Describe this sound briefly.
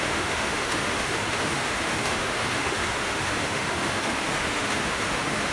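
Steady rain falling, an even hiss with faint scattered drop ticks and no thunder.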